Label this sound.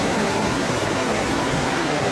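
waterfall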